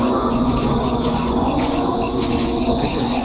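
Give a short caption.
Crickets chirping at night.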